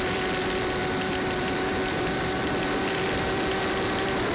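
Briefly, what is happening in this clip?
Model aircraft's motor and propeller running steadily, a loud buzzing tone whose pitch creeps up slightly.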